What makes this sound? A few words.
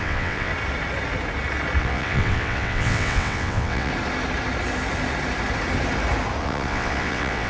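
traffic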